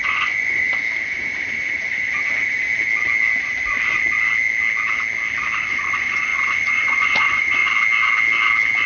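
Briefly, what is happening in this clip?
A night chorus of frogs calling: a steady high drone with rapid pulsing trills layered over it.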